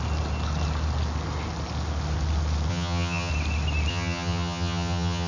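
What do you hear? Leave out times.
Pond fountain spraying and splashing, a steady watery rush.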